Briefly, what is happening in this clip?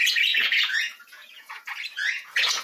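Budgerigars chattering.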